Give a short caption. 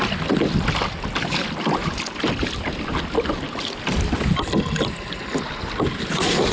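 Wind buffeting the microphone while small waves lap against a kayak's hull.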